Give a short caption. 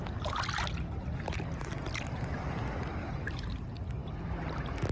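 Sea water lapping and splashing against a phone held right at the surface, over a steady low rumble, with about eight short sharp splashes scattered through.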